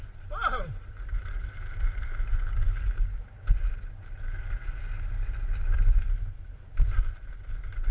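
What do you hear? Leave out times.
Wind buffeting the microphone of a helmet camera on a downhill mountain bike ride over dirt jumps.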